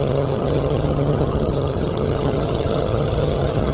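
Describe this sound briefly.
Single-cylinder 179cc LCT snowblower engine powering a Coleman CC100X mini bike, running without a head gasket, pulling at high revs at speed with wind rush.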